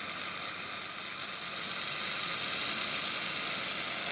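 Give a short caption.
JASIC WF-22L handheld laser welder welding steel with wire feed: a loud, steady hissing of the weld, broken by sudden cuts into quieter stretches of low hum with a few clicks.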